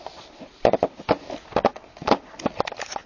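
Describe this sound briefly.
Handling of a plastic VHS cassette and its worn cardboard sleeve: an irregular run of clicks, knocks and light rustling.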